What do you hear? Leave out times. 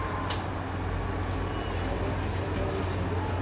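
Cricket stadium crowd noise, a steady din of many voices with scattered shouts and indistinct talk, over a constant low hum.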